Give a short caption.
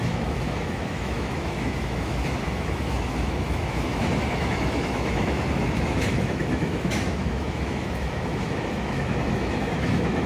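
Long container freight train, hauled by an electric locomotive, passing at speed: a loud steady rumble of wheels on rail with scattered clicks.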